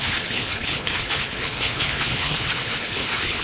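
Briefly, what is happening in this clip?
Hands rubbing hair dye through wet, saturated hair: a steady soft, wet hiss with faint irregular rustles.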